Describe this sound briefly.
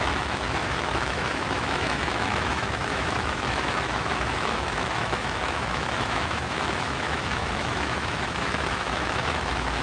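Steady summer rain falling, an even hiss of drops that holds constant throughout.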